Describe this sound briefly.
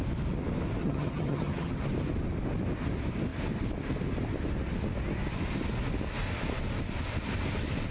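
Strong wind buffeting the microphone over waves breaking on a rocky shore, a loud, steady rushing rumble.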